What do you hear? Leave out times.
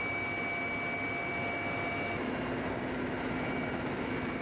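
Military helicopter engine and rotor noise.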